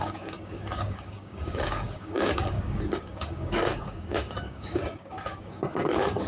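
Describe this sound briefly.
Close-up crunching and chewing of half-roasted baked clay chunks (nakumatt) in the mouth: irregular sharp crunches and snaps.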